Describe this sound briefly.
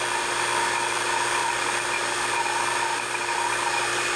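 Refrigeration vacuum pump running steadily with an even hum while evacuating an air-conditioning system. It has gone really quiet, yet the micron gauge is not yet coming down, which points to a leak that the technician traces to the king valve.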